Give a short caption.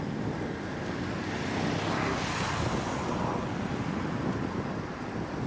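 Wind buffeting the microphone of a camera on a moving bicycle, a steady low rumble.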